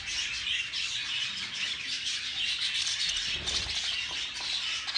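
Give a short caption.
Many budgerigars chattering and squawking at once, a dense, continuous flock chatter.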